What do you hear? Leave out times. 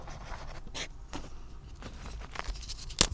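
Hands crushing and crumbling blocks of gym chalk in a tub of chalk powder: dry crackling and crunching, with sharp cracks as a block breaks apart, again and again.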